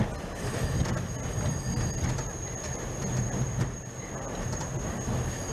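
New York City subway train running, heard from inside the car: a loud low rumble, wheels clacking now and then over the rail joints, and a thin, steady high-pitched wheel squeal.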